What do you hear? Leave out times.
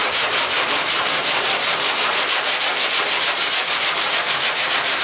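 Hand sanding half-set body filler with 80-grit sandpaper on a sanding block: a steady rasping scrape in quick, even back-and-forth strokes.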